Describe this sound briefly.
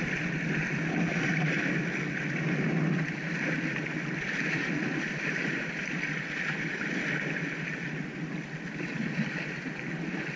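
Small sea waves washing and lapping against shoreline rocks, a steady hiss that swells and eases.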